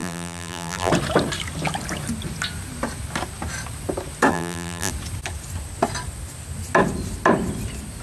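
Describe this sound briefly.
Sweet potatoes being peeled with a metal hand peeler: irregular light scraping strokes and small clicks.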